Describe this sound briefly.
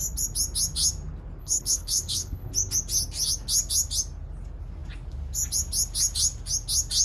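Small aviary birds chirping.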